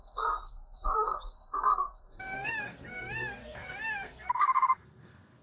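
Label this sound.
animal calls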